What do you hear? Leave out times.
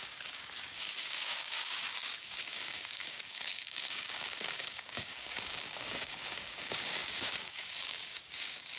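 Dry rustling and crackling, many short crisp snaps over a steady rustle: footsteps through dry leaf litter and undergrowth in a forest.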